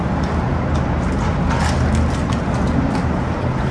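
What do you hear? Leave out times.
A person chewing food close to a clip-on microphone, with soft, irregular mouth clicks, over a steady low room hum.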